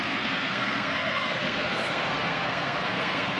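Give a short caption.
Military jet aircraft's engine noise, a loud steady rush whose tone slowly wavers up and down as the jet flies low and slowly over the airfield.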